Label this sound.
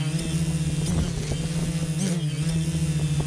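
drone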